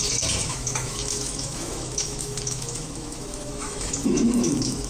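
Hot oil from deep-frying bhajias sizzling and crackling with a fine, irregular spatter, over a steady low hum.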